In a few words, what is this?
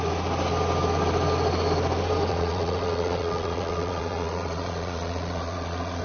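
tractor engine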